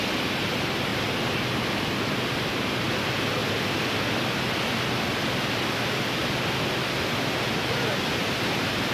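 Steady rush of muddy floodwater pouring across a flooded road and over a low causeway.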